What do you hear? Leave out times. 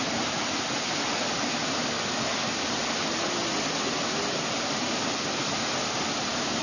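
Two waterfalls pouring down a rock face into a pool: a steady, even rush of falling water.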